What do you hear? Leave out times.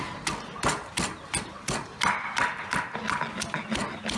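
Wooden pestle pounding peeled garlic cloves in a heavy stone mortar.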